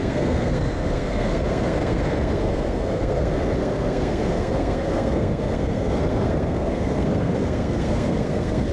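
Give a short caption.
Honda Integra's parallel-twin engine running under way, with wind rushing over the camera microphone.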